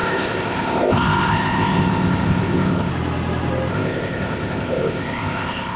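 Slow-moving gyroscopic two-wheeled car giving a steady high-pitched whine of several tones. A low engine drone comes in after a click about half a second in and drops away near the end, where the whine's pitch dips and rises again.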